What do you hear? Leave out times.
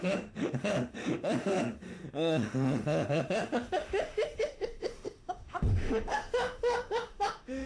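A person laughing.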